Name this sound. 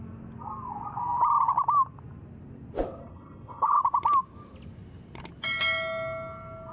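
zebra dove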